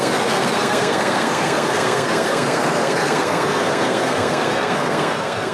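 Steady loud rushing rumble of debris and dust pouring down after a house is blown up, with no separate impacts, fading out near the end.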